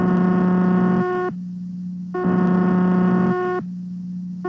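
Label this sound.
electrical buzz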